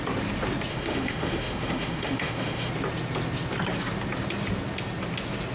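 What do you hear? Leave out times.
Hand screwdriver turning screws into a Kirby upright vacuum's metal housing: faint, irregular small clicks and taps of the tool and screws.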